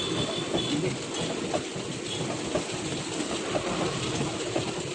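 Hot oil sizzling steadily in a large kadhai as vadas are deep-fried.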